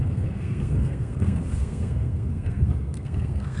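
Steady low rumble of a car, heard from inside the cabin while it is driven.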